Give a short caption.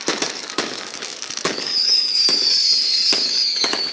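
Fireworks going off.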